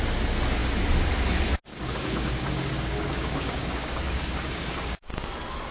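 Water running steadily as tomatoes are washed in a tub. The sound cuts out abruptly twice, and a short louder burst follows the second break.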